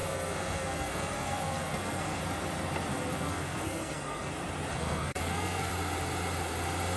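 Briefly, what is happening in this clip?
Shantui crawler bulldozer's diesel engine running steadily under load as the blade pushes a heap of soil and rock, with a steady high whine over the low engine note.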